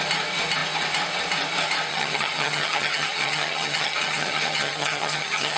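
Homemade Hardy Hammer power hammer running, its dies striking a red-hot railroad spike in a fast, unbroken run of blows as the steel is drawn out, over a steady motor hum.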